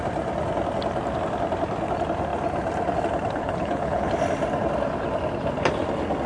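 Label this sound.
outboard motor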